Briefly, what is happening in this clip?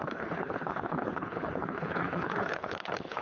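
Wind buffeting the microphone over the rush and splash of water along the hulls of a Hurricane 5.9 sport catamaran under sail.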